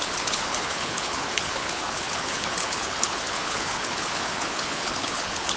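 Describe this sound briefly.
Steady rain, an even hiss with many small, sharp drop ticks.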